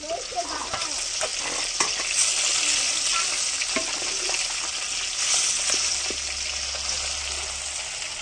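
Fish pieces frying in hot oil in a clay pot, a steady sizzle that swells twice, with the clicks and scrapes of a wooden spatula stirring and turning them against the clay.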